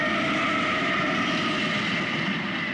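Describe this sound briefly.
CSX Tier 4 diesel freight locomotives pass close by.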